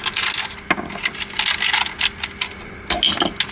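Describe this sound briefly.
Hard plastic pieces of a Crazy Octahedron Plus twisty puzzle clicking and clattering as it is twisted and taken apart by hand, pieces prised off the core and dropped onto a pile of loose pieces.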